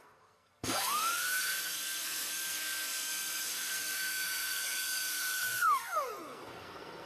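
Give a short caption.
Pneumatic Dynafile belt file running with a high, steady whine and air hiss while grinding down the sides of a plastic telephone-cable plug.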